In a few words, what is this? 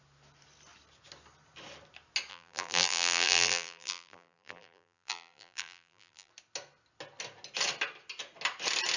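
power ratchet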